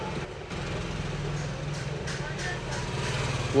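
An engine running steadily nearby, a low even hum that holds its pitch throughout.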